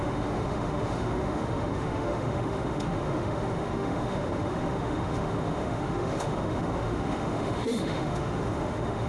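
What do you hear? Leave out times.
Steady hum and rumble inside a commuter train halted on the line after an emergency stop.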